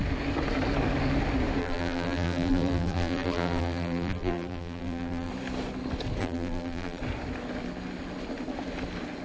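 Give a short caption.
Giant Fathom 2 hardtail mountain bike riding fast over loose, rocky desert trail: tyres crunching on gravel and the bike rattling over stones, with wind rumbling on the chest-mounted camera's microphone.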